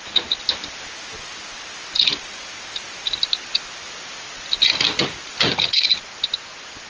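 Mostly near silence with a few faint clicks and taps from a small diecast model car being handled and turned over in the fingers, more of them about four and a half to five and a half seconds in.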